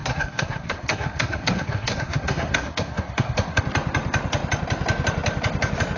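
Small pull-start gas engine in a Power Wheels Mustang, idling on choke with steady, rapid firing just after a cold start. It doesn't need the choke for long.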